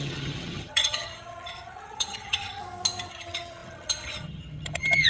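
A few scattered metal clinks of a utensil against a frying pan, after a second of street noise. Near the end a loud whistle falls steeply in pitch.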